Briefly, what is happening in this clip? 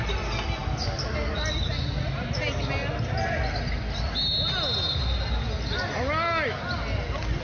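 Basketball bouncing repeatedly on a hardwood gym floor during play, with voices calling out across a large echoing hall.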